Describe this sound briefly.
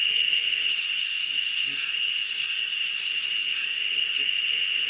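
Steady, high-pitched rainforest insect chorus, a continuous shrill drone with no breaks.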